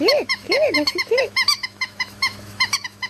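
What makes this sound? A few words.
squeaky toy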